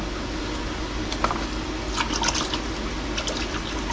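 Water trickling and dripping in a hydroponic bucket of nutrient solution, with a few faint splashes over a steady low hum.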